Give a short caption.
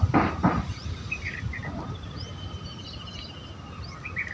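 Outdoor ambience: small birds chirping now and then over a faint steady tone, with a few short louder noises.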